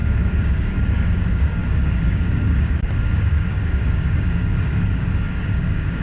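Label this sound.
background noise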